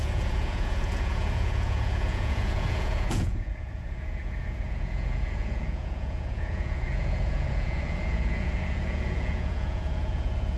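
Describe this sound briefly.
Semi truck's diesel engine idling, a steady low rumble heard inside the cab.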